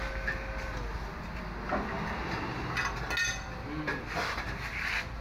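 Scattered metal clinks and knocks from tools and parts being handled, with one sharp, ringing metallic clank about three and a half seconds in. A faint steady tone stops about a second in.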